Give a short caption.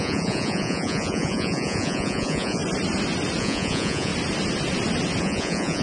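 Storm-swollen muddy floodwater rushing down a dry riverbed and pouring over a low weir across the channel: a steady rush of water.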